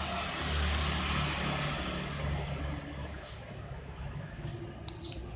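A motor vehicle passing, a low rumble and rushing noise that swells about a second in and fades over the next two seconds. A few short bird chirps come near the end.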